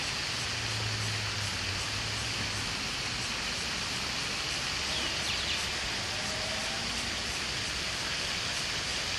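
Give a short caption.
Steady, even hiss of running water.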